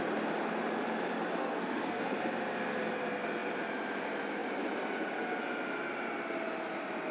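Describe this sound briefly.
Honda ST1100 V4 touring motorcycle riding along a freeway in traffic: a steady rush of wind and road noise over the engine.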